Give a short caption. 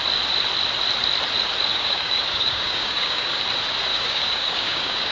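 Shallow river riffle running steadily over stones: a constant, even rushing hiss, strongest in a high-pitched band.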